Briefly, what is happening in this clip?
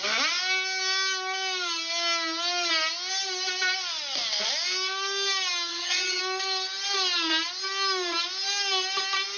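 DeWalt oscillating multi-tool with a straight blade cutting through the flooring.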